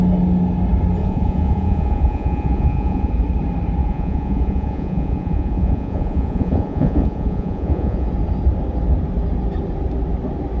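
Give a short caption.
JR 209-series electric train running, heard from on board, with the steady tones of its GTO-inverter traction drive over a low wheel rumble.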